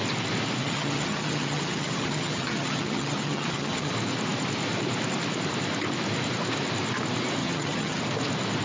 Neringos sav., Lithuania - On the Way to the Beach
Recordist: Raimonda Diskaitė
Description: On the way to the beach on the dunes. The recorder was placed on a wooden path. Grasshoppers, waves and tourists passing by. Recorded with ZOOM H2N Handy Recorder.
July 2016